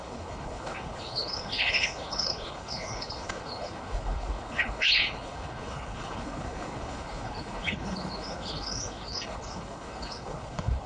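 Small birds chirping and singing on and off, with short high notes scattered throughout and one louder call about five seconds in.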